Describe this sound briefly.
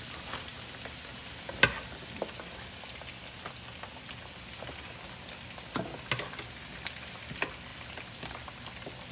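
Pork ribs frying in hot oil in a pan, a steady sizzle, with scattered sharp clinks and taps of a stainless mesh skimmer against the pan as the ribs are scooped out.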